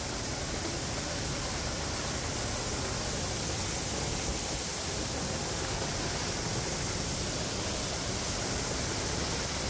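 Cucumber Falls, a waterfall pouring over a rock ledge, heard close up from behind the falling water: a loud, steady, unbroken rush.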